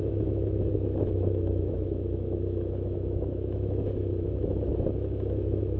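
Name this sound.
motorcycle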